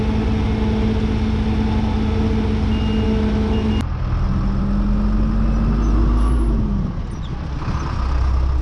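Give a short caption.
Farm machinery engines running steadily.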